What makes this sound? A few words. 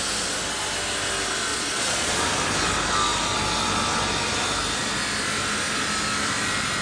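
workshop tools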